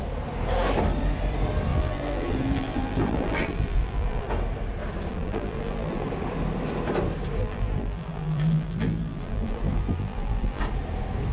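JCB 531-70 telehandler's diesel engine running as the machine drives and turns, with several sharp clanks and rattles from the empty steel bucket.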